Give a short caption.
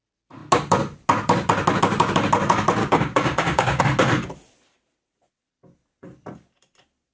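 Plywood jig block sliding along its wooden rail base.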